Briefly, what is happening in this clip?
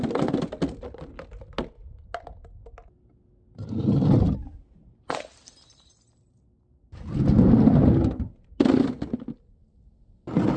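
Glass breaking: a long crunching crackle of shattering glass.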